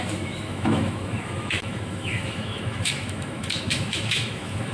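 Small kitchen knife peeling the skin off raw green mangoes: light scraping with a few sharp clicks at irregular intervals.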